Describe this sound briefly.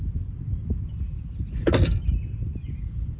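Golf wedge chip shot.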